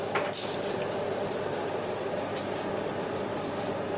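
A bundle of dry spaghetti dropped into a pot of boiling water: a short rattle and hiss about half a second in, then the pot's steady low boil with a few faint clicks.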